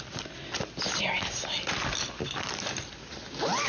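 Plastic pattern sleeves and packaging rustling and crinkling as they are handled, with irregular short scrapes and crackles.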